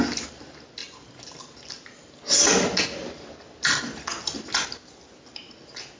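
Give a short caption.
Close-miked eating sounds: wet chewing and mouth noises of curry and rice eaten by hand, in irregular bursts with quieter gaps.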